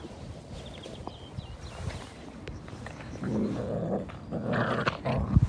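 Border collie puppies growling as they play-fight. The first half is quiet, and two short rough growls come in the second half.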